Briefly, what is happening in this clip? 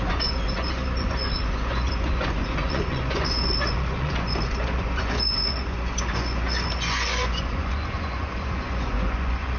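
Caterpillar tracked hydraulic excavator running steadily while digging dry earth, with scattered clanks and knocks from the bucket and tracks.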